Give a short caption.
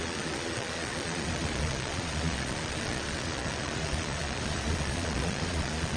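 Waterfall: white water pouring down tiered cascades in a steady, dense rush.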